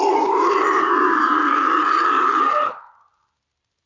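Isolated deathcore vocal: one long, harsh screamed note held steadily, cutting off about three seconds in.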